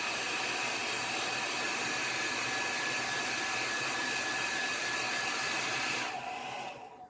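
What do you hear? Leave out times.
Handheld hair dryer blowing on a fingertip to warm a nail wrap, loud.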